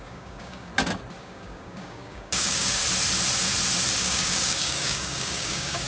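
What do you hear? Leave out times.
Chopped vegetables frying in oil in a frying pan.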